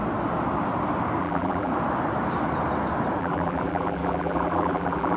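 Steady outdoor rushing background noise with no distinct events, and a few faint scrapes as a glass bottle is worked loose from the soil.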